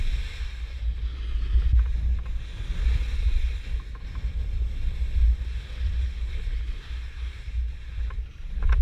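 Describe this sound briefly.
Wind buffeting the microphone at speed, a fluctuating low rumble, with the rushing hiss and scrape of edges carving across packed snow, swelling with each turn.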